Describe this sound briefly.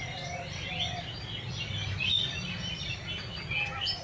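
Several birds chirping and twittering, faint, in many short quick calls with a few lower whistled notes, over a steady low background hum.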